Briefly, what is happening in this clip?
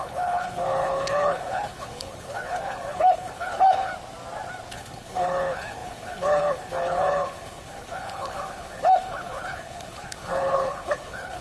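A large flock of Canada geese honking continuously, many calls overlapping in the distance.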